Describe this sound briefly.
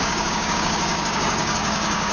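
Yanmar single-cylinder diesel engine running steadily with an even, rapid beat. It runs now that air has been bled from its fuel system, the fault that had kept it from starting.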